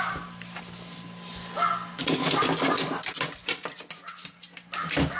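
A dog's paws scratching and batting at a laptop screen and desk: a quick, uneven flurry of scratchy taps starting about two seconds in, and another burst near the end, over a steady low hum.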